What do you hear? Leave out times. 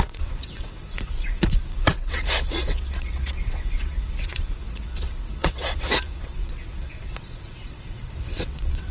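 Meat cleaver chopping raw frog into pieces on a wooden chopping board.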